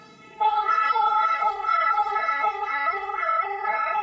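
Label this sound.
track warning horn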